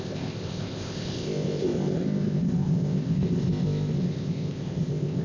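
A motor vehicle's engine running past, growing louder to a peak about three and a half seconds in and then easing off. A single sharp click near the end.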